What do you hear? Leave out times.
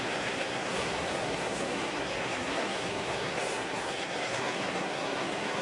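Freight cars, mostly autoracks, rolling past at steady speed, their steel wheels running on the rails in an unbroken, even rumble.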